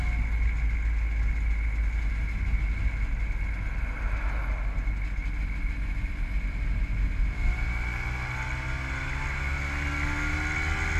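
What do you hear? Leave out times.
WSK 125 two-stroke single-cylinder motorcycle engine, fitted with a Dellorto PHBG carburettor and CDI ignition, running on the move with heavy wind rumble on the microphone.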